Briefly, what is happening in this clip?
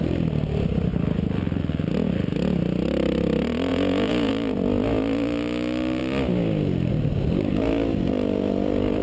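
A motocross dirt bike engine, heard from the rider's helmet camera, revving up and falling back again and again as the throttle opens and closes.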